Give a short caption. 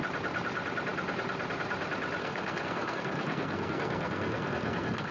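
Single-cylinder diesel engine of a two-wheel walking tractor running under load with a rapid, steady knocking beat, hauling a loaded rice trailer through sticky mud.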